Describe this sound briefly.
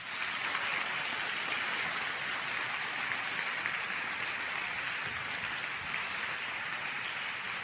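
Concert hall audience applauding.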